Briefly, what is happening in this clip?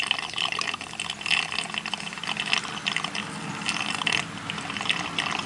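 Small 5-watt electric honey suction pump slurping stingless bee honey and air up a clear tube from the opened honey pots, an irregular gurgling, crackling suck. The pump is weak for the job: the owner finds it lacks power and draws slowly.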